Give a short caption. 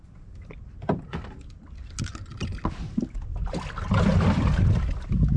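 Small knocks and clicks of handling gear in a fishing boat over a steady low rumble.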